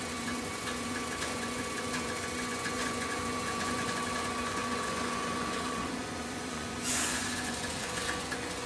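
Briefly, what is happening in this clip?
Horizontal hydraulic baler running with a steady mechanical hum.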